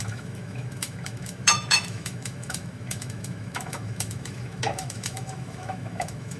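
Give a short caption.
Hot frying oil crackling in scattered sharp pops as deep-fried glass noodles are scooped out with a metal slotted skimmer, over a steady low hum.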